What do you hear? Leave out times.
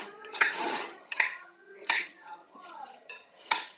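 A metal spoon stirring an oil-dressed salad of grated carrot, apple, cheese and egg in a china bowl: a soft wet rustle of shreds, with the spoon clinking against the bowl several times.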